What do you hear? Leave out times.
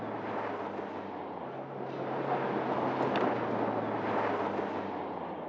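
Mercedes-Benz GLC SUV driving on a dirt track: engine hum under rumbling tyre noise on loose dirt, swelling and fading as the car passes.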